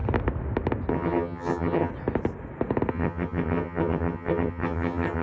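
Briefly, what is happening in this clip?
Aerial fireworks display.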